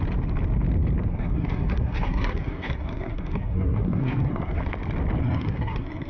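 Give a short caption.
Mountain bike descending dirt singletrack: wind buffeting the microphone and tyres rolling over the dirt, with frequent clicks and rattles from the bike over bumps and roots.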